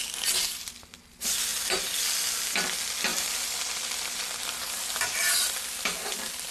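Eggs and Canadian bacon sizzling on a flat-top griddle, with a long metal spatula scraping and clicking against the hot plate as the food is slid around. The sizzle dips for a moment about half a second in and comes back strongly, with sharp spatula clicks several times.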